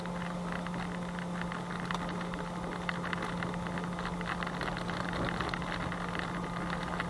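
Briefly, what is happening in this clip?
Cabin noise of a small plastic-bodied Puli electric car driving on a snowy road, a steady rumble.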